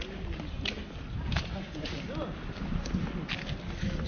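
Footsteps on pavement while walking, a few separate sharp steps over a low outdoor rumble, with faint voices of people nearby.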